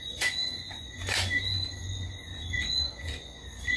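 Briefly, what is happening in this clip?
A few sharp plastic clicks and knocks as a pistol-grip RC radio transmitter is handled.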